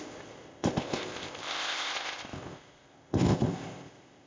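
Fireworks going off in quick clusters of sharp cracks: one bang at the start, a cluster about a second in followed by a hiss, another cluster about three and a half seconds in, and more bangs at the very end.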